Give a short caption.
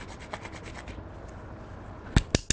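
A plastic stick scraping and crumbling pressed eyeshadow powder in a plastic compact: a fast, steady, fine scratching.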